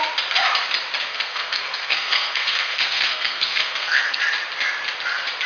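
Quick irregular clicking and tapping of a dog's claws on a hardwood floor as it trots around, mixed with the taps of a walking cane on the floor. A few short high tones sound near the end.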